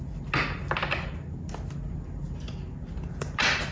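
Tarot cards being handled and tapped on a wooden desk: a few sharp card taps and flicks, the loudest near the end.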